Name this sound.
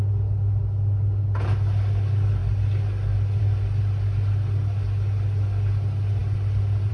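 washing machine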